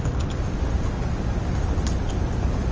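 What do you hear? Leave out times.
Computer keyboard typing: scattered, irregular key clicks over a steady background hiss.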